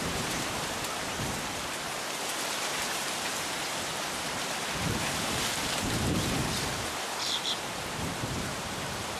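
Wind buffeting the microphone: a steady rushing hiss with low gusts rumbling over it, the strongest about six seconds in. A bird gives two brief high chirps about seven and a half seconds in.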